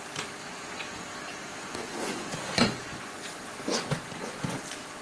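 A person slurping and chewing a mouthful of soupy instant noodles in several short, uneven bursts, the loudest about two and a half seconds in, over a steady low hum.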